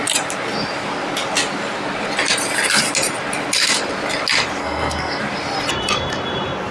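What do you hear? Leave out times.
Irregular clicks, taps and clatter of a laptop motherboard and its plastic base chassis being handled and worked loose with a small screwdriver.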